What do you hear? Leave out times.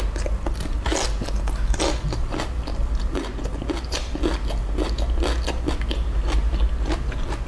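Close-miked chewing and crunching of broccoli florets, many small crisp crackles and bites in an uneven run, over a low steady hum.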